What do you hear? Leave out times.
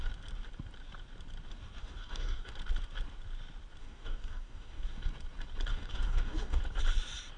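Mountain bike speeding down a steep dirt trail: tyres running over dirt, roots and rocks, with frequent rattles and knocks from the bike and wind rumbling on the camera's microphone.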